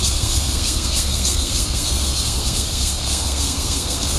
In the woods next to the freeway, Cicada cry, traffic sound, Binaural recordings, Sony PCM D100+ Soundman OKM II